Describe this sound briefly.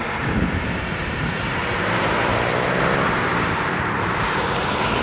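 Hyundai Coupe sports car being driven hard around a race track, its engine revving up and dropping back repeatedly through the corners and gear changes.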